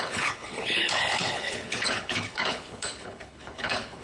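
A steel square tube being turned over in a bench vise: metal scraping and knocking against the vise jaws, with several sharp clicks.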